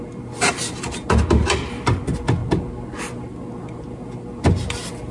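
A hand touching and tapping the plastic piece on a truck's fuel tank: a few faint, scattered taps and knocks.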